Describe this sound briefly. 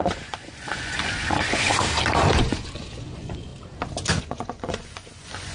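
Plastic bottles of coloured liquid being flattened under a car tyre: crackling, crunching plastic and a hiss of liquid squirting out.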